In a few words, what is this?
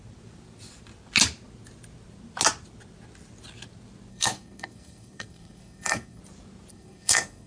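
slime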